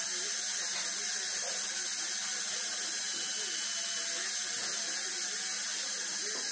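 High-speed dental handpiece (dental drill) whining steadily at the upper front teeth, with the suction tube running. A short click comes near the end.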